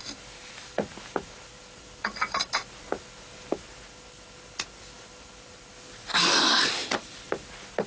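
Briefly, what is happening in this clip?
Objects being handled and rummaged through.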